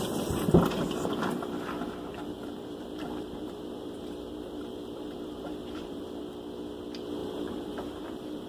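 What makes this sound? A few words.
water tap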